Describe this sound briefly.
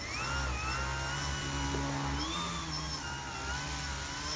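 Small electric RC plane's motor and propeller whirring as it hovers, the pitch wavering up and down with constant throttle corrections.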